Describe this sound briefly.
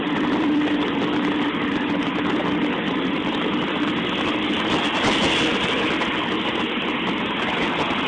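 Loud, steady noise of rain and nearby road traffic.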